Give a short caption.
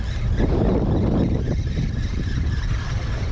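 Wind buffeting the microphone: a steady low rumble that swells in gusts a few times.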